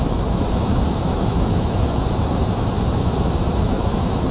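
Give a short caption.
Steady white noise: an even, unchanging hiss with no separate drops or patter.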